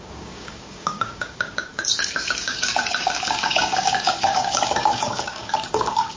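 Red wine poured from a bottle into a stemmed wine glass, a gurgling, glugging stream that starts about half a second in and stops about five and a half seconds in. A faint click follows a little later.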